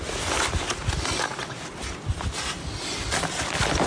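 Irregular rustling and crinkling of a waterproof military poncho as it is pulled down over the head and settled around a crouching body, with wind rumbling on the microphone.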